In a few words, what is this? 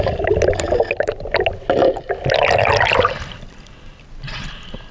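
underwater bubbles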